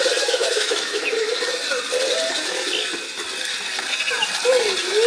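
Remote-control BB-8 toy droid rolling across a hardwood floor, its drive motor and gears whirring with a light rattle. The whine wavers in pitch and swoops up and down several times near the end.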